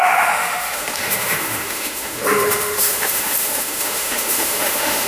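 A dog gives two loud pitched calls, the first about a third of half a second in and fading over about a second, the second shorter and quieter about two and a half seconds in.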